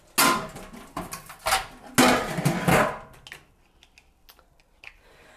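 Metal lid of a stainless steel brew kettle clanking and scraping as it is handled and set onto the pot: a few sharp ringing knocks in the first three seconds.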